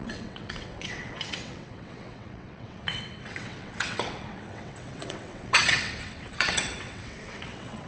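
Scattered metallic clinks and knocks from demolition debris and tools. There are a few single clinks, then the loudest clatter comes a little before six seconds in, with two more about a second later.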